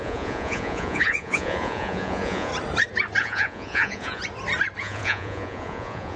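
Small Pomeranian puppies yapping: quick, high-pitched barks in runs of several at a time, over a steady background din.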